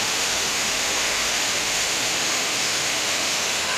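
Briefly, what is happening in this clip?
Rain falling steadily, an even hiss.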